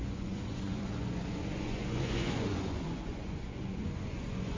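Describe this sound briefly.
Road traffic on a highway: a steady rumble of passing cars.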